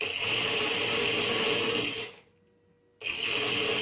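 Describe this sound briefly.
Personal push-down bullet-style blender blending a smoothie of milk, coffee, fruit and chocolate pieces. The motor runs in pulses, started and stopped by pressing the cup down.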